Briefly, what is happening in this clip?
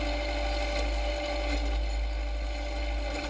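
John Deere tractor running steadily under way, a constant engine drone with a steady whine and a low rumble over a dense mechanical rattle.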